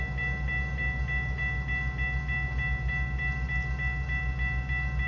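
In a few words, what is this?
crossing bell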